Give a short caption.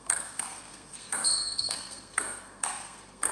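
Table tennis rally.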